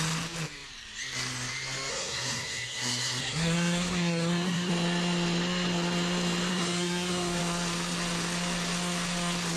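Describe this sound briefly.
Makita cordless string trimmer running, its electric motor whining as the spinning line edges long grass.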